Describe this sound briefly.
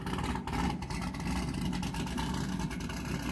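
1998 Corvette's LS1 V8, fitted with a Tick Performance stage 2 camshaft and running untuned, idling steadily through its exhaust.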